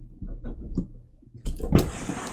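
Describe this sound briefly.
Cardboard laptop box being handled.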